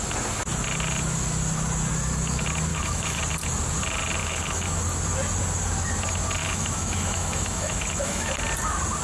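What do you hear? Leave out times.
A steady high-pitched insect chorus.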